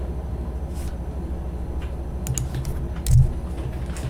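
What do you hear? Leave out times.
Scattered computer mouse clicks and keyboard taps, picked up faintly by a desk microphone over a steady low hum.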